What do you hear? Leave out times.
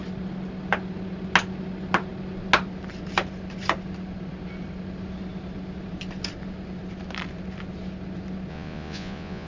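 A small portable engine-driven generator hums steadily throughout.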